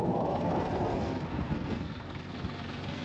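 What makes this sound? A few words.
engine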